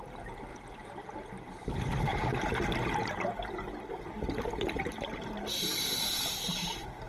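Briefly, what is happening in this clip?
Scuba regulator breathing heard underwater.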